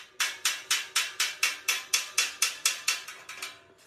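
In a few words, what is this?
hammer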